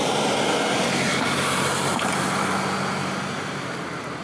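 A motor vehicle's steady engine and road noise, slowly fading as it passes, with two short sharp clicks in the first half.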